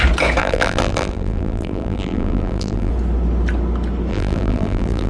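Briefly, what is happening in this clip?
Metal spoon stirring and clinking against a glass mixing bowl of creamy mayonnaise-and-yogurt dressing.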